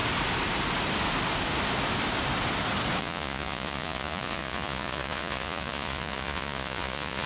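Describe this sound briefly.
Whitewater river rapids rushing steadily through a narrow rock gorge, a loud, unbroken wash of water.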